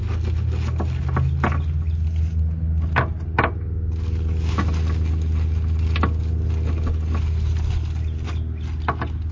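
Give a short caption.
Metal hand tools and parts clinking and clicking at irregular intervals, over a steady low hum.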